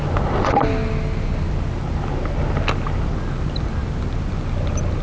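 Cast with a baitcasting reel: a short rush of sound with a brief ringing tone about a second in, then a single sharp click near three seconds, over a faint, even outdoor background.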